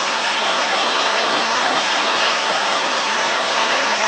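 Stock gas 4x4 pickup truck's engine idling steadily, hooked to the pulling sled before the run.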